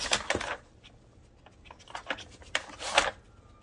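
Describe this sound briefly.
A dog working a plastic puzzle feeder.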